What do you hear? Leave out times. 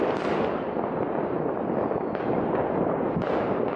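Many distant fireworks and firecrackers going off at once, blending into a continuous crackling din. Frequent sharper bangs stand out from it, along with the thin whistle of a rocket now and then.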